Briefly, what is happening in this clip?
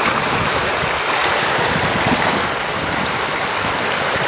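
Water rushing steadily out of concrete canal check gates and churning down the channel, a continuous even roar of flowing water.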